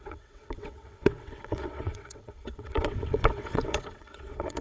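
Irregular clicks, knocks and scrapes picked up underwater as a spearfisher forces his way through dense reed stems.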